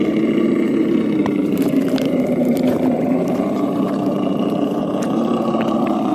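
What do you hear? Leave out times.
Simulated truck engine sound from an ESS-One sound module in an Axial SCX10 II Trail Honcho RC crawler, its pitch rising and falling with the throttle as the truck crawls over rocks.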